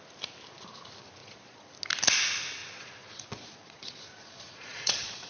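Sticker sheets and paper handled on a craft table: a short rustle, like a sticker being peeled off its backing, a little over one and a half seconds in, with a few small sharp clicks and taps between.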